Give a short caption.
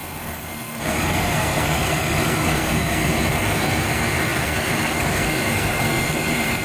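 Sawmill vertical band saw running steadily while a log of durian wood is fed through it and sawn lengthwise into planks.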